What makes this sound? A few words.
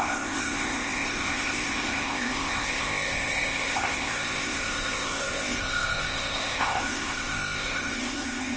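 window-cleaning robot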